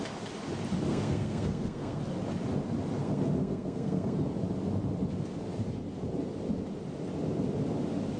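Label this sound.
thunderstorm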